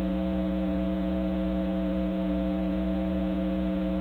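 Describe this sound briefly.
Steady, faint electrical hum made of several constant tones, unchanging throughout.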